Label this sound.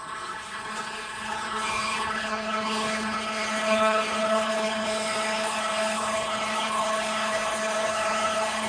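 multi-tool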